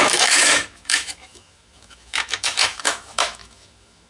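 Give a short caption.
Plastic laptop bottom cover being fitted back over the drive bay.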